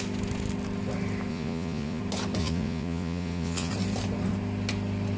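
A steel spoon stirring thick curry in an aluminium pressure cooker, with short scrapes and clicks of metal against the pot, over a steady low hum.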